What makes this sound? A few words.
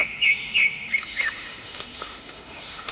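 bird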